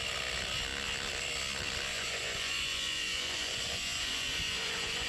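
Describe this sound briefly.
Cordless angle grinder cutting through a scrap transformer's coil and steel core: a steady high whine, its pitch sagging and recovering over and over as the disc bites into the metal under load.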